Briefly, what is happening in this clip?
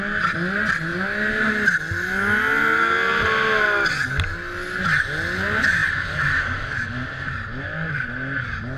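Yamaha SR Viper M-TX turbo snowmobile's three-cylinder four-stroke engine revving up and down under load.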